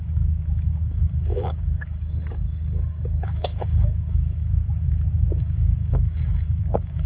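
Outdoor forest ambience under a steady low rumble: a constant thin high-pitched drone, one held high whistle from about one and a half to three seconds in, and a few scattered soft clicks and short low sounds.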